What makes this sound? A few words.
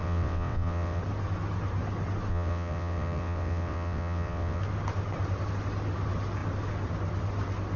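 background hum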